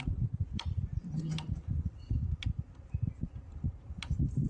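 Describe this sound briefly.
Scattered sharp metallic clicks from a Hero Passion Pro's drive chain and front sprocket being worked by hand, over frequent low, dull thumps.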